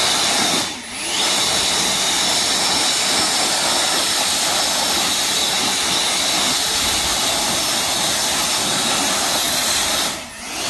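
Ego battery-powered leaf blower running at high power with a steady rush of air and a high whine, blowing leaves out from under bushes. It dips briefly about half a second in, then runs steadily; near the end it eases off, gives a short burst and stops.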